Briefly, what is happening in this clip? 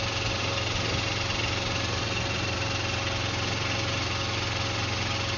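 A truck engine idling steadily.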